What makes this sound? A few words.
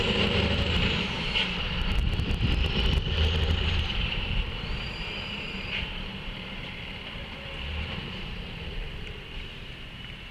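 truck engine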